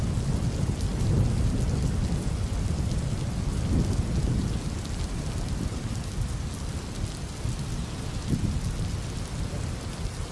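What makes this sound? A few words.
thunder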